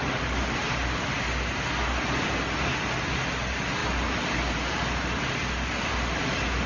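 Air-resistance rowing machine's fan flywheel whooshing steadily, swelling and fading with each rowing stroke, over a low rumble.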